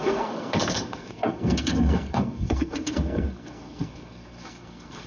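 A run of mechanical clicks, knocks and rattles from something being handled, lasting about three seconds, then dying away to faint ticks.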